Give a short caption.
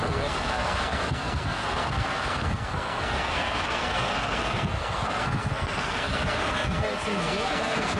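Wind rushing over the microphone and road noise from a moving car, filmed out an open side window.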